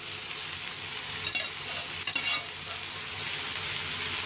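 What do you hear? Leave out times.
Stir-fried udon, pork and vegetables sizzling in a wok.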